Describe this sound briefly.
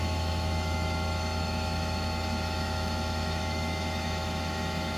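A 1994 Fadal VMC15XT vertical machining center powered up and running, a steady low hum with several whining tones above it as the table traverses along its X axis.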